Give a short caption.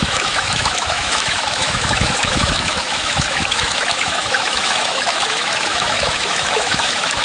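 Shallow stream water running steadily over rocks, with occasional short splashes and knocks as someone wades and reaches into the water.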